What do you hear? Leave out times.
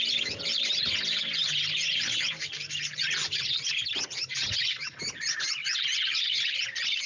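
A flock of budgerigars chattering continuously, a dense overlapping mix of quick high chirps.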